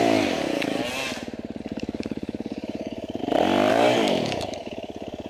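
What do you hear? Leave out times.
Dirt bike engine revving in bursts, pitch rising and falling.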